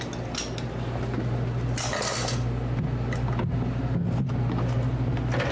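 Kitchen handling sounds: a stainless steel bowl and dishes clinking and being moved, with a couple of short scraping rustles, over a steady low hum.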